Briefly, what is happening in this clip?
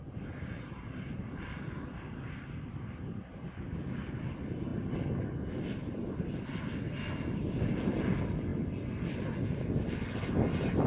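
Pilatus PC-6 Porter's turboprop engine and propeller running as the aircraft touches down and rolls out along the runway, growing louder as it comes closer.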